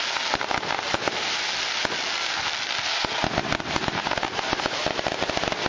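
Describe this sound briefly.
Aerial fireworks display: a dense, continuous crackle of bursting shells, with louder bangs scattered through it.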